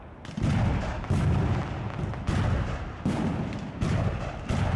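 Aerial firework shells bursting, seven sharp booms at irregular intervals, each trailing off in a rolling echo.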